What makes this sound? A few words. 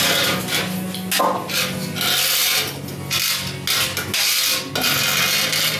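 hand saw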